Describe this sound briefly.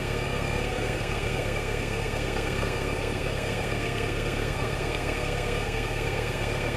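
Kawasaki Z900RS inline-four running through a full-system exhaust, holding steady revs at low speed.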